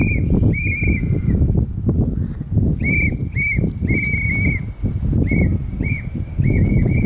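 A whistle blown in short, shrill blasts, in three runs separated by brief pauses, the last run quick and many-blasted: a wake-up call to campers sleeping in their tents.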